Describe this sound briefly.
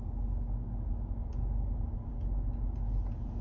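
Steady low rumble heard inside the cabin of a 2020 Nissan Altima S running in reverse, with a faint steady hum over it.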